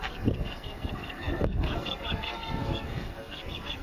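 Rapid runs of short, high honking calls, about five a second in bursts of several, each note rising and falling, over wind rumbling on the microphone.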